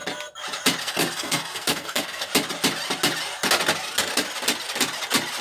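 Plastic RC stunt car tumbling and flipping over a wooden desk: its small electric motors whir while the plastic wheels and body knock against the wood about three times a second.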